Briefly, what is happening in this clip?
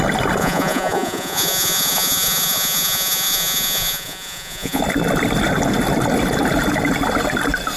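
Scuba diver breathing through a regulator underwater.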